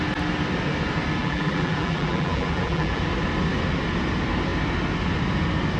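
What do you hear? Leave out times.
Marine diesel engines of a container ship and its tugboat running steadily, a constant low droning hum with a steady pitch.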